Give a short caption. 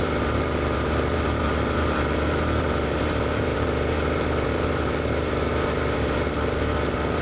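Small lawn mower petrol engine running steadily at high speed, its pitch and level unchanging.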